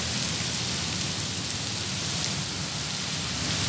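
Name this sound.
rain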